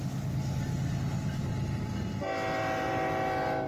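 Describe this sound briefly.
Florida East Coast Railway diesel freight locomotive sounding its air horn as it approaches and crosses a road crossing: long, long, short, long, the grade-crossing signal.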